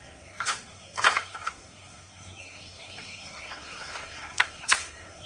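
A handful of sharp clicks and clacks from an RV awning's aluminium arm being released and adjusted by hand, over steady insect buzzing and a few short bird chirps.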